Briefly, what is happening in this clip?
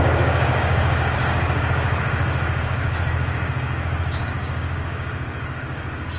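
V/Line passenger train rolling past over a level crossing, its carriages clattering by on the rails and the noise slowly fading as the train pulls away, over a steady low hum.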